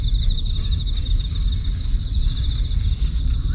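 Airport bird-deterrent loudspeaker giving a steady, high, rapidly pulsing tone to scare birds away, over a low rumble.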